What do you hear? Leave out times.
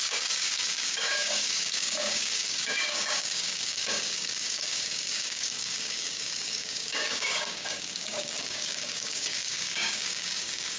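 Food frying in oil with a steady sizzle, while a metal spatula scrapes and knocks on the pan in frequent irregular strokes as diced potatoes are turned.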